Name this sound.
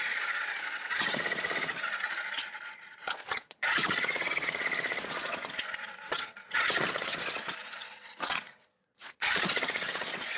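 jackhammer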